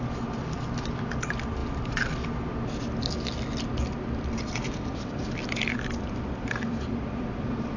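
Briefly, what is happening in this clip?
Eggs cracked one after another against a stainless steel bowl, short sharp taps and cracks with small wet drips, over a steady background hum.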